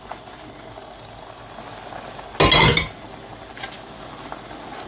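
Chorizo and tomato sauce simmering faintly in a frying pan on the burner, with the tagliatelle just added on top. About halfway through comes one brief, loud clatter of a utensil against the pan, followed by a few light ticks.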